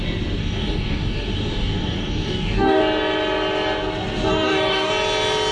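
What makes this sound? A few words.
train horn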